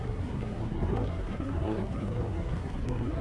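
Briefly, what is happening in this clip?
Wind buffeting an action camera's microphone on a moving vehicle: a loud, steady rumble and rush, with the vehicle's running noise underneath.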